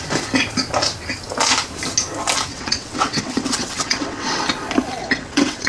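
Someone chewing a mouthful of crusty baguette and creamy meat salad close to the microphone, with soft, irregular crunches and mouth sounds.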